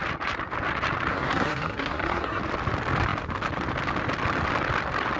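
Strong wind blowing across the microphone: a steady rushing hiss with uneven low buffeting.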